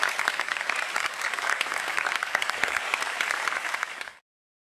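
Audience applauding, a dense crackle of many hands clapping that cuts off abruptly near the end.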